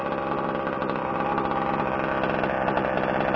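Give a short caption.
Small two-stroke gas engine of a 1/5-scale RC truck idling steadily.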